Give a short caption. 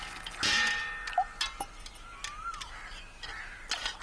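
Crows cawing over and over, with a few sharp clinks and knocks.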